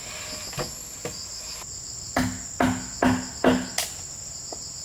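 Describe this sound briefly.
Hollow bamboo poles knocking and clattering as they are handled and laid down, over a steady high drone of forest insects.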